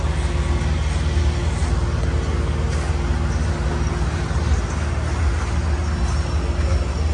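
An engine running steadily at an even speed, a constant low throbbing hum with no change in pitch.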